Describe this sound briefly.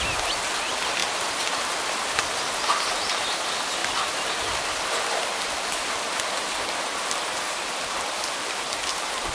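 Steady gentle rain falling and dripping.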